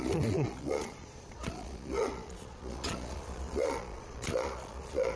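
A dog barking, short single barks repeated every second or so, over the soft taps and crinkles of plastic-bagged comic books being flipped through by hand.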